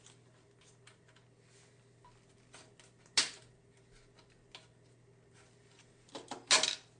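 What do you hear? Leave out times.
Sharp metallic clicks and clinks of a hand ratchet and 12 mm socket undoing the bolts and nuts of a Toyota Prius hybrid battery pack's plastic side plate. They come in irregular clusters with pauses between, over a faint steady hum.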